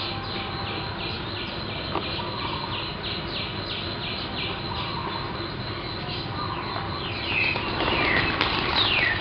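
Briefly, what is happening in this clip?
Outdoor ambience: an insect chirps in a fast, even pulse.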